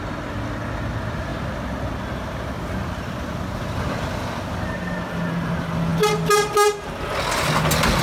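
Three quick, short blasts of a Scania truck's horn about six seconds in, followed by the truck's diesel engine running louder as it drives past.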